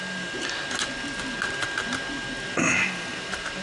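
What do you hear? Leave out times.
A man's loud exhale, like a sigh.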